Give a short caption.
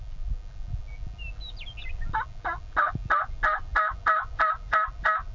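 A turkey yelping.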